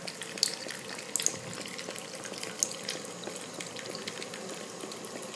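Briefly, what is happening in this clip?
A thin stream of tap water running onto a cat's head and trickling into a ceramic bathroom sink, faint and steady, with a few sharp drip-like ticks.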